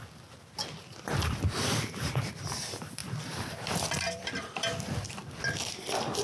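Ignition leads being pulled off a V8 engine by hand: scattered clicks and rustling of the wires and their rubber boots, with a few short squeaks about halfway through.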